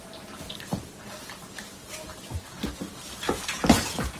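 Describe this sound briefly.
Three puppies play-wrestling: scuffling, pawing and mouthing on a sheepskin rug, with short dog noises.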